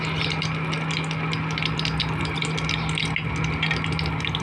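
Batter dumplings (nonbari) sizzling in hot oil in a steel kadhai, a steady frying hiss with many small irregular crackles and pops. A steady low hum from the induction cooktop runs underneath.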